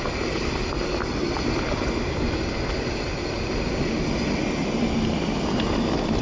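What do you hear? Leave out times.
Mountain bike riding over a dirt and gravel trail, heard from a point-of-view action camera: a steady rumble of tyres and wind buffeting the microphone, with a few sharp clicks and rattles from the bike.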